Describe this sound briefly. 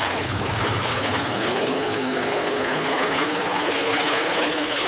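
Drag-race car engines.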